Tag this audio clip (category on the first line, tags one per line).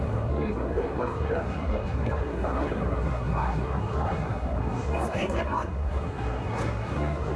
Soundscapes > Urban
ambience
cityscape
fieldrecording
temple
vietnam